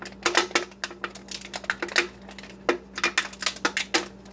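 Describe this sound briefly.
Plastic shrink-sleeve label being picked at and peeled off an aluminum drink can: quick crinkling and clicking in two spells.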